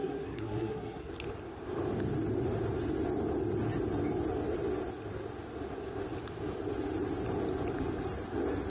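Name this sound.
ambient rumble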